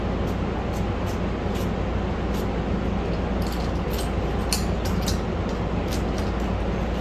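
Scattered small metallic clicks and taps of a hand valve spring compressor, valve spring retainer and keepers being worked on an LS aluminum cylinder head, with a cluster of sharper clicks about halfway through. A steady fan hum runs underneath.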